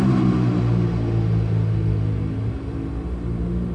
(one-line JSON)
{"title": "West Kingsdown, UK - World Super Bikes 2000 ... superbikes ...", "date": "2000-10-15 12:00:00", "description": "World Super Bikes race one ... Dingle Dell ... Brands Hatch ... one point stereo to mini-disk ... most of race ...", "latitude": "51.35", "longitude": "0.26", "altitude": "152", "timezone": "Europe/London"}